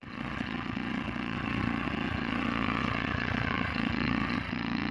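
Small engine of a homemade wheeled cultivator running steadily with a fast, even putter while it pulls a tine bar through the soil between crop rows.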